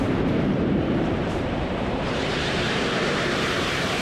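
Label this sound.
rocket engine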